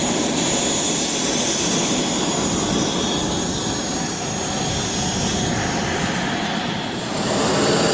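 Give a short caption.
Miniature turbine engines of large radio-controlled scale model jets: a steady high-pitched whine.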